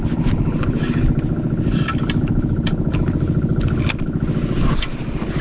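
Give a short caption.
A small engine running steadily with a fast, even pulse.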